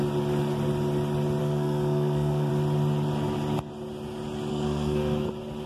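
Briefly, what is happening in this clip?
A boat motor running at a steady drone.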